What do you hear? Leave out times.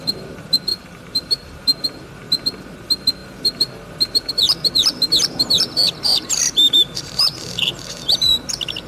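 Ducklings peeping faintly.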